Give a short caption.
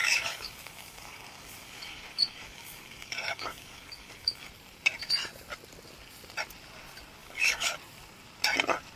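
A spoon scraping and stirring in a cooking pan, six or so irregular strokes, as bharangi leaf bhaji with soaked moong dal is mixed. A faint steady sizzle runs underneath.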